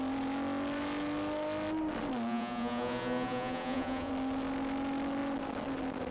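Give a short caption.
Race car engine, loud from inside the bare, roll-caged cabin, pulling under load with its pitch climbing slowly.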